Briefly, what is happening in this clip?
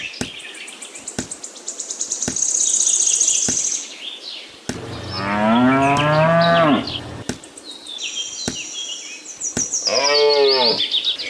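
Cows mooing.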